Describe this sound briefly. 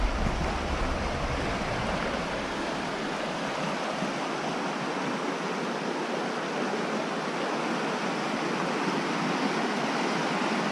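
Shallow river rapids rushing steadily over stones, with a low wind rumble on the microphone at times.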